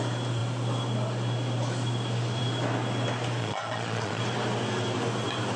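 Steady hum and hiss of a street-food stall's cooking equipment beside a boiling broth pot, with one sharp metal clink about three and a half seconds in as a steel ladle meets the pot, and a lighter clink near the end.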